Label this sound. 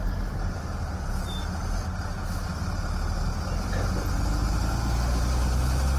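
truck engine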